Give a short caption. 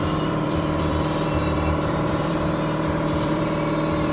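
Steady mechanical hum of running machinery, several constant tones over a low, pulsing rumble, with no change through the stretch.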